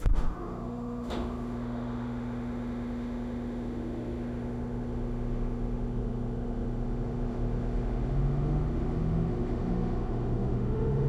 富岡機廠, Yangmei District, Taoyuan City - The train starts
The train starts, Train Factory
Zoom H6 MS +Rode NT4 ( Railway Factory 20140806-14)
Yangmei District, Taoyuan City, Taiwan, August 2014